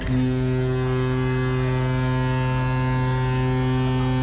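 The horn of the Pelni passenger ship KM Leuser sounding one long, loud, steady blast that begins a moment in. It is one of the three blasts that signal the ship is about to leave port.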